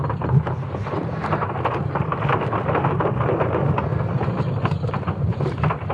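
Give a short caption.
Sonified Earth's magnetic field, built from ESA Swarm satellite magnetic data: a deep, continuous rumbling with many sharp crackles over it, an eerie, scary-sounding representation of the geomagnetic field.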